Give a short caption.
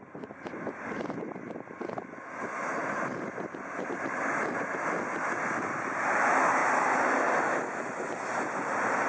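Jet engines of an ANA Boeing 767 on final approach with landing gear down.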